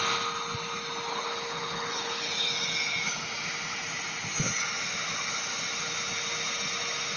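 Dremel MultiPro rotary tool running at high speed as the spindle of a homemade CNC machine, a loud steady whine, its bit cutting into a cardboard sheet.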